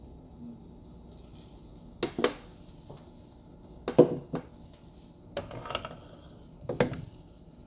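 A few short knocks and clatters of kitchen things being handled: a glass batter jug and wooden spatula put down, with a brief scraping rustle, and a last knock near the end as the waffle maker's lid is closed. The knocks come as a quick pair about one and a half seconds in, a pair about three and a half seconds in, then one near the end.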